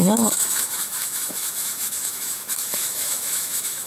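A woman's brief wordless hum, a pitch that dips and rises, in the first half second. Then only faint soft scrapes and a light tap as a fan brush is worked in white acrylic paint on a palette.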